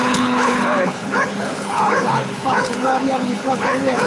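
Indistinct human voices, with no clear words: people talking and calling out in the background, with one drawn-out held sound in the first second.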